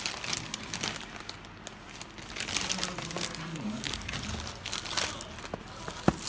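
Thin plastic shopping bag crinkling and rustling as it is handled and a boxed phone is slid out of it, with one sharp click near the end.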